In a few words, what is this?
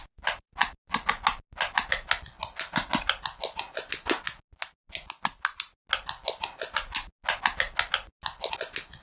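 LEGO bricks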